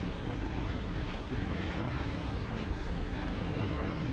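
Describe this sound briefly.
Vehicle driving on a dirt road: a steady loud rumble with an engine drone under it, faint knocks and rattles from the rough track, and wind buffeting the microphone.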